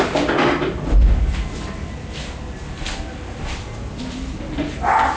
paisaje sonoro café 2 min
paisaje sonoro de una campana de la basura y mi máquina de café, hecho para proyecto colaborativo de TRAMAS, espacios de experimentación artística
te invitamos a ver el proyecto en el que se te invita a colaborar interviniendo estos paisajes